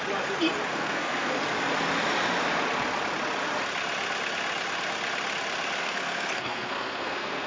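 Steady road-traffic noise from cars driving past, with car engines running close by.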